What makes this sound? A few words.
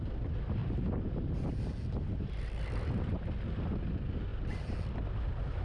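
wind noise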